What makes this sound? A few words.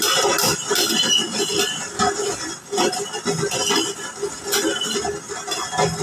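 pot lid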